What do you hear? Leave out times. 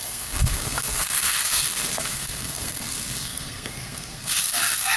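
A rooster crowing and chickens clucking, over the hiss and bubbling of a curry simmering in a clay wok over a wood fire.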